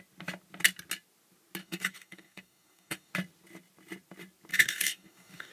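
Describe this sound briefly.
Screwdriver working the small screws out of the metal reflector of an LED floodlight: irregular metallic clicks, ticks and scrapes, with a few sharper clinks, over a faint steady hum.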